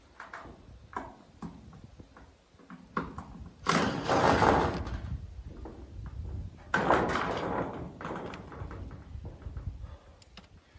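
Cordless drill working into a corrugated-iron wall, running twice for about a second and a half each, about four and seven seconds in, with the sheet metal rattling. Light knocks and footsteps come before and after.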